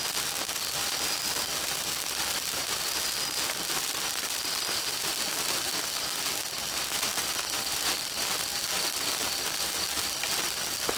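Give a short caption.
A 36-inch gold wire sparkler burning with a steady hiss and scattered small crackles.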